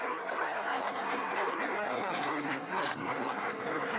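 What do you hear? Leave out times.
Jet noise from a Eurofighter EF2000 Typhoon's twin Eurojet EJ200 turbofans during a display.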